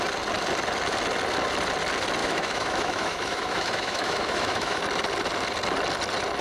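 Battery-powered toy remote-control truck running steadily over dirt and small stones, its electric motor and gearbox whirring.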